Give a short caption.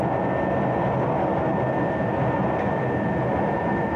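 SMRT Kawasaki C151 metro train running, a steady rumble of wheels and motors.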